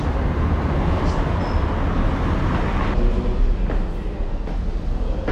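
Steady low rumble of background noise with a few faint short clicks.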